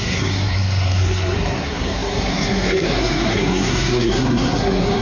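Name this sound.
vehicle engine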